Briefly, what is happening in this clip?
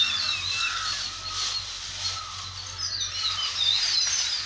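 Birds chirping and twittering over the dry rustle of paddy straw being spread by hand over the mangoes.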